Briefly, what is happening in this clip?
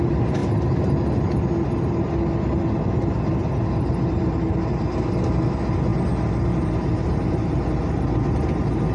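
A car travelling at steady speed on a smooth asphalt highway: constant tyre and engine noise with a steady hum running through it.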